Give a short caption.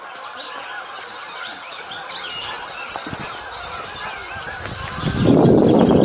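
Many small birds chirping and singing throughout.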